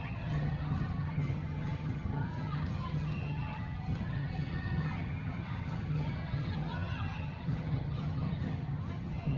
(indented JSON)
{
  "title": "Daye Rd., Beitou Dist. - festival",
  "date": "2013-11-03 13:22:00",
  "description": "Community Carnival festival, Eastern traditional temple percussion performances form, Western-style combat performance teams",
  "latitude": "25.14",
  "longitude": "121.50",
  "altitude": "17",
  "timezone": "Asia/Taipei"
}